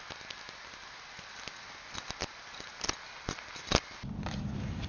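Small plastic wire-harness connectors and wires being handled and pushed together, giving a scatter of light sharp clicks and rustles, a few louder clicks about three to four seconds in. Near the end a faint steady low hum comes in.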